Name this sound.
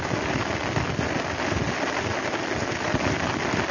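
rain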